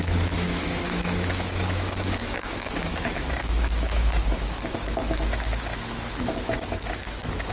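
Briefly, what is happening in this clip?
Lop-eared rabbits chewing and tearing crisp savoy cabbage leaves: a fast, uneven run of small crunching clicks.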